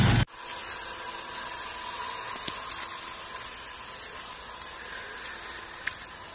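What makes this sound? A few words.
vehicle engine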